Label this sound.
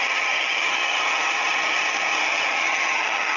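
heat gun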